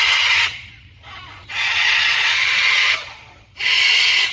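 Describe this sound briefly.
Sulphur-crested cockatoos screeching.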